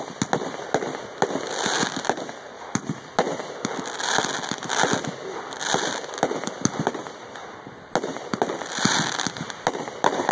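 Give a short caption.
Aerial firework shells launching and bursting in quick succession: many sharp bangs, some coming in quick clusters, with stretches of hissing crackle between them.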